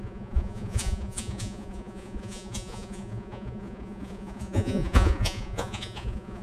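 Scattered kitchen handling sounds: light clicks and knocks, then a louder thump about four and a half seconds in and a short rustle near the end, over a steady low hum.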